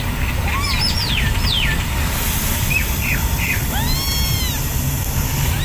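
Newborn kittens mewing: a series of short, high-pitched mews, with one longer rising-then-falling mew about four seconds in.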